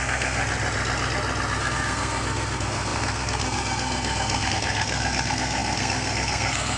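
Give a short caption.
Sand-pump dredger's engine running steadily under load as it pumps sand-and-water slurry out of its raised discharge pipe, with a steady rushing hiss over the engine.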